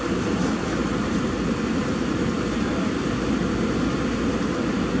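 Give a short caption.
Kobelco SK200 hydraulic excavator's diesel engine running steadily as it works the boom and bucket.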